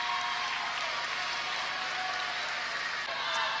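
Audience applauding steadily, without a break, until a man's voice over the public address begins near the end.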